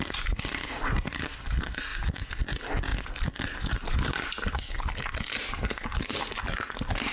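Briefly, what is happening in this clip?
Border collie chewing and crunching raw food taken from a hand, a dense, irregular run of wet crunches, snaps and clicks.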